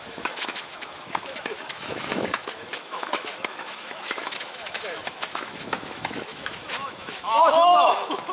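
Tennis rally on a hard court: irregular sharp knocks of balls struck by rackets and bouncing, with players' footsteps. It ends in a loud shout from a player.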